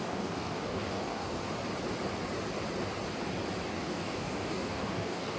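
Mountain stream running over rocks in a shallow riffle: a steady, even rush of water.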